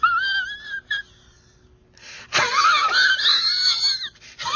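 A man crying in high, squeaky, wavering wails, in several drawn-out sobs with short breaks between them.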